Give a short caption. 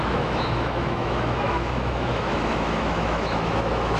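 City street traffic heard from a moving bicycle: cars and taxis running past, over a steady rush of road and wind noise.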